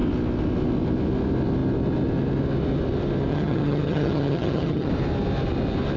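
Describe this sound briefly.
Motorcycle engine running steadily while riding, with wind noise.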